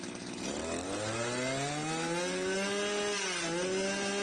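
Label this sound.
brush cutter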